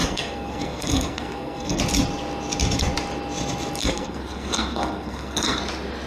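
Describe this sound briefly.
Carving knife slicing shavings from a butternut block by hand.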